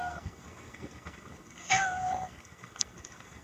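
A cat meowing: the end of one meow in the first half-second, then a second short meow about one and a half seconds in, each sliding down in pitch and then holding steady.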